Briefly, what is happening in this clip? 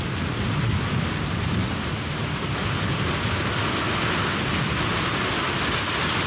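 Steady rain with rolls of thunder.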